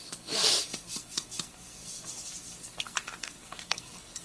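Plastic ketchup squeeze bottle handled close to the microphone: a short rustling hiss under a second in, then light clicks and taps.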